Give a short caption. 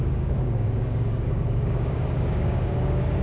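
Honda Pioneer side-by-side's engine running with a steady low drone while driving, its pitch shifting a little now and then.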